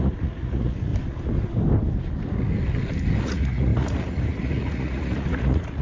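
Wind buffeting the microphone of a mountain bike's ride-along camera, over the rumble of its tyres rolling on a gravel road, with scattered clicks and rattles.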